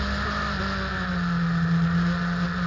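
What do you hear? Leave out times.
Motorcycle engine heard from on board at speed through a corner. The revs fall as the rider brakes, hold steady and low through the bend.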